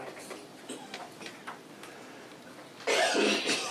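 A person coughing once, in a short harsh burst about three seconds in, after a few seconds of faint small clicks and rustles.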